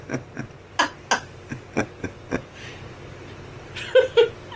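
A person laughing: a run of short breathy pulses that fade away over about three seconds. Two short, louder voiced sounds follow about four seconds in.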